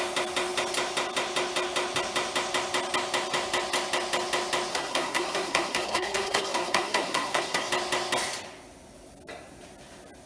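Compressed air rushing into a tire through the valve stem with its core removed, to seat the beads, chattering in rapid even pulses of about five a second over a steady tone; it cuts off about eight and a half seconds in. The beads seat softly, with no pop heard.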